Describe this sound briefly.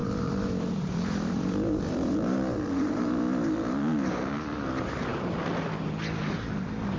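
Motocross bike engine being ridden hard, its pitch repeatedly climbing and dropping as it revs, shifts and rolls off, with wind noise on the microphone.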